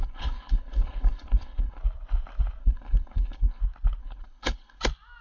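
Running footsteps on dry grass and dirt, heard as low thumps through a body-worn camera, about four a second, stopping about three and a half seconds in. Then two sharp cracks less than half a second apart, airsoft gun shots.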